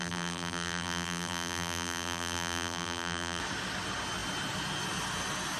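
Several robot vacuums, among them iRobot Roombas, running at once: a steady whir of suction fans and brushes with faint high whines held over it.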